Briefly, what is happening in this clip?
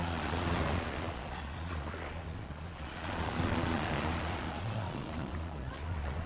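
Small waves washing up on a sandy shore.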